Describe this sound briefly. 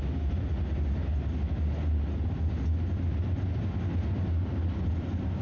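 Konstal 105Na tram running along the track, heard from inside near the doors.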